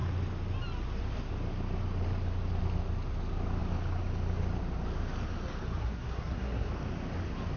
Whitby, United Kingdom - Klaxon at the end of East Pier
Klaxon at the end of East Pier ... clear day ... malfunction ..? on test..? waves ... voices ... herring gulls ... boat goes by ... lavalier mics clipped to sandwich box lid ...
Whitby, UK, 9 April 2016